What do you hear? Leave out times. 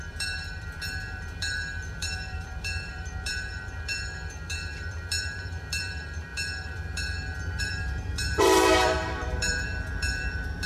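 Wheeling & Lake Erie diesel locomotive sounding its horn for a grade crossing: four blasts, the first and last longer than the two short ones between them.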